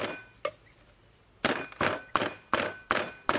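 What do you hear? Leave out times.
A large kitchen knife chopping pork and mushrooms on a wooden chopping block.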